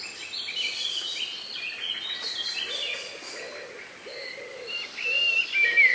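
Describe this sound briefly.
Several songbirds singing at once in a forest dawn-chorus mix, with overlapping high, quick warbling phrases.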